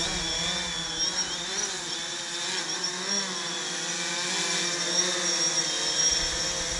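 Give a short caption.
DJI Phantom 3 Standard quadcopter's four propellers and motors whining in flight, the pitch wavering up and down as it manoeuvres.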